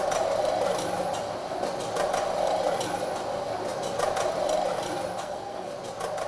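B&R SuperTrak flexible transport system running: its shuttles roll on their tyred wheels along the track with a steady whir that swells and eases, over scattered light clicks.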